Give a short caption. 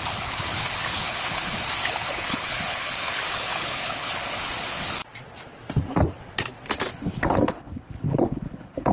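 A steady stream of water pours into a plastic basin of soapy water.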